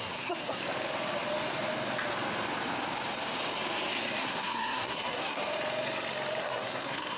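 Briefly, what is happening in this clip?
Small go-kart engines running as karts lap a track.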